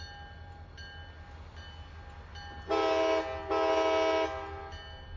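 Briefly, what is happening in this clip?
CSX diesel locomotive's horn sounding two long blasts close together.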